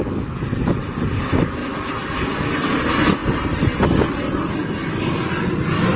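Cessna Citation business jet climbing out after takeoff, its twin turbofan engines making a steady rushing noise that grows a little louder near the end.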